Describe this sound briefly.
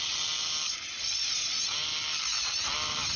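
LEGO Technic gear train and limited-slip differential driven by a small LEGO electric motor: a steady whirr with rattling plastic gear teeth and a whine that rises and settles in pitch several times as the load changes.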